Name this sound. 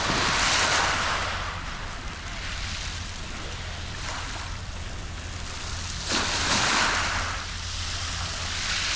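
waves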